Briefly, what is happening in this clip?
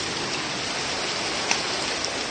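Rain falling in a steady hiss, with scattered sharp ticks.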